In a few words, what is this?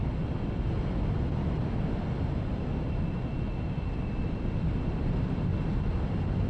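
car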